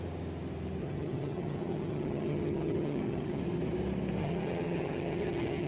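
2005 Subaru Legacy GT's turbocharged flat-four heard through an Invidia Q300 turboback exhaust as the car approaches. The exhaust note climbs in pitch twice as it accelerates.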